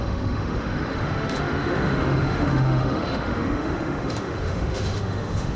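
Road traffic, a car passing close by and swelling loudest about two seconds in. Short high double beeps sound twice and a few sharp clicks come over it.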